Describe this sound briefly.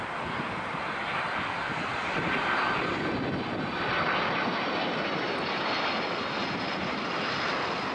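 Boeing 767-300's twin turbofan jet engines at approach power as the airliner flies past low on final approach.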